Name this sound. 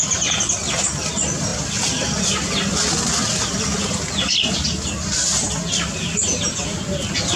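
bird wings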